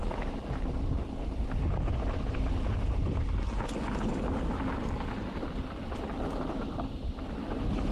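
Mountain bike riding fast down a dirt singletrack: tyres rolling over dirt and leaf litter, with wind on the microphone and scattered clicks and rattles from the bike.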